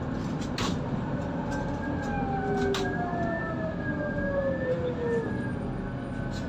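Cabin ride noise of a Scania Citywide CN280UB CNG city bus under way: a steady low rumble of engine and road, with a whine that slowly falls in pitch through the middle. Two sharp knocks are heard, about a second and two and a half seconds in.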